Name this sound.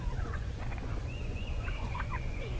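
turkey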